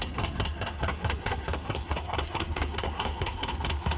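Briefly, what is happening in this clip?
John Deere A two-cylinder engine running steadily under load, driving a Baker fan through a flat belt from its belt pulley. It has the even popping exhaust beat of a two-cylinder Deere.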